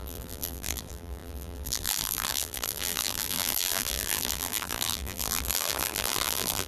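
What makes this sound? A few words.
card pack wrapper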